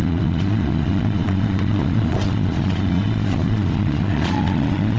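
Heavy truck engine idling steadily, a low even hum, with a few short knocks over it.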